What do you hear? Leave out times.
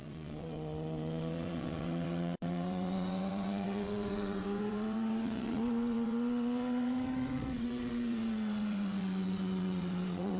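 Kawasaki Ninja ZX-6R 636 inline-four engine heard onboard at track speed, its pitch climbing as it accelerates and sweeping down as it slows, several times over, with a constant rushing noise.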